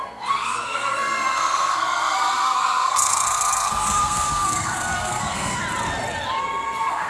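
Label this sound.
crowd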